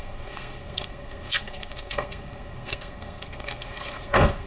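Trading cards and pack wrappers being handled: faint scattered ticks and rustles, then a sharp knock near the end.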